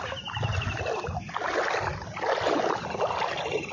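Feet wading through shin-deep floodwater, with a swishing splash at each stride. A faint rapid trilling call sounds twice in the background.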